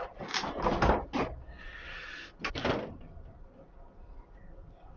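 Clunks and knocks of metal and plastic car parts being handled as the radiator is worked loose from the car's stripped front end, with a brief scraping slide about two seconds in and a last knock near the end.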